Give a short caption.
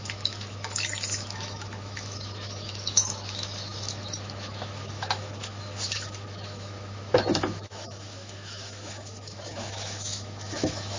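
Pan juices trickling and dripping through a fine-mesh strainer into a metal bowl.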